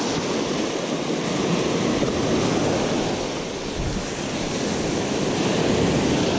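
Small surf breaking and washing up a sandy beach in a steady wash of noise that swells and eases, with wind buffeting the microphone.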